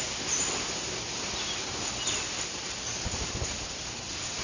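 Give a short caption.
Outdoor ambience: scattered short, high-pitched bird chirps.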